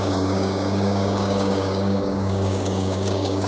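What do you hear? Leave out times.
Stiga Twinclip 950 SQ AE cordless mower running as it cuts grass, its motor and double-layered blade whirring at a steady, constant pitch.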